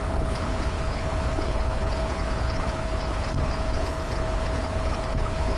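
A few faint clicks from someone working a computer, over a steady electrical hum and hiss with one constant mid-pitched tone.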